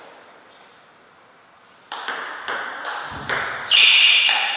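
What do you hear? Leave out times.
Table tennis rallies: the ball clicking off paddles and the table in quick succession, each hit with a short ringing echo, with brief pauses between points.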